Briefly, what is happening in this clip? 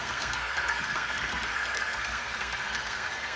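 HO scale model passenger cars rolling along the track: a steady rolling hiss of small metal wheels on rail, with faint ticks scattered through it.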